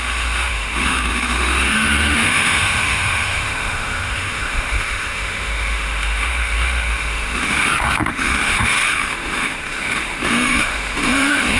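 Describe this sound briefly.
Dirt bike engine revving up and down as it is ridden along a trail, with low wind rumble on the camera.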